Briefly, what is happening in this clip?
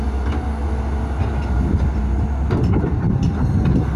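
A Kobelco hydraulic excavator's diesel engine runs steadily while its steel bucket digs and scrapes through rocky soil.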